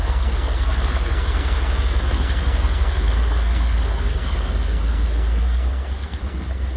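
1998 Jeep Grand Cherokee ZJ 5.9 Limited driving through a wet, muddy stretch of trail: its tires splash through water and mud over a continuous low rumble of the moving vehicle. The rumble drops off somewhat about six seconds in.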